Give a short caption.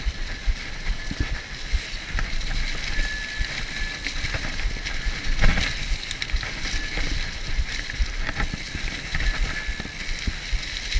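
Mountain bike riding over leaf-covered dirt singletrack: tyres rolling over the trail, with frequent knocks and rattles from the bike over bumps, and a low wind rumble on the microphone.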